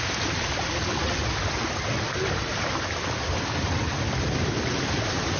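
Steady rush of water flowing down a tube water slide: an even hiss with a low rumble beneath it.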